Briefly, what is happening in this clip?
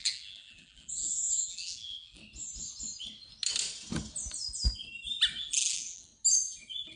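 Brown-chested jungle flycatcher singing: a run of short, varied, high warbling phrases with brief pauses between them.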